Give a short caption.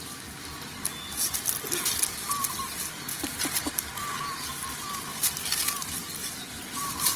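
Dry leaves rustling and crackling in short, scattered bursts as macaques move and a baby macaque walks through the leaf litter.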